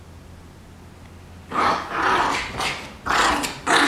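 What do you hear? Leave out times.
Two small poodles play-fighting, with rapid runs of short barks and growls.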